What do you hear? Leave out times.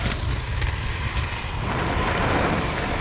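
Steady wind rush on the microphone over the rolling roar of a freebord's wheels on asphalt during a fast downhill run.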